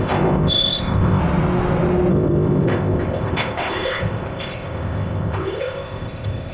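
A vehicle engine idling with a steady low hum, with a few short knocks and creaks over it.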